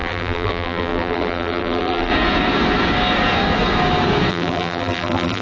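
Four-engine Airbus A340 airliner climbing out overhead just after takeoff: its turbofan jet engines at takeoff power give a loud, steady rush of noise with whining tones over it.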